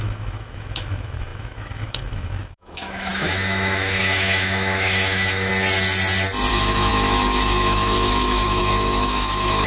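A few light clicks of a small metal screw being handled, then a bench grinder fitted with a polishing wheel running with a steady hum. For about three seconds the sound grows louder and harsher as the small metal screw is held against the spinning wheel to polish it.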